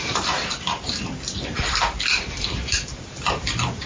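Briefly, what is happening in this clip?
A macaque chewing food, heard faintly as irregular small clicks and crunches.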